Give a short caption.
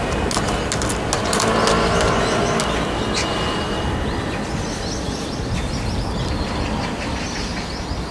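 Birds at a balcony feeder over a steady low city hum.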